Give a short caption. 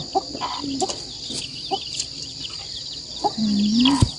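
Chickens clucking and calling faintly at intervals.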